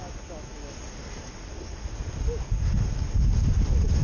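Wind rumbling on a skier's action-camera microphone during a descent through powder, building into heavy buffeting in the last second or so.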